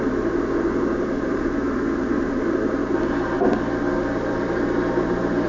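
Minibus running along the road, heard from inside the cabin as steady engine and road noise, with one sharp knock about three and a half seconds in. It plays through a television's speaker.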